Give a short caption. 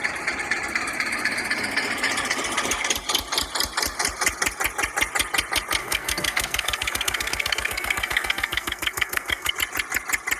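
An engine running.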